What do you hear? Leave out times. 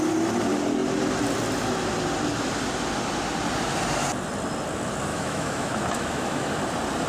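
BMW i8 hybrid sports car accelerating away.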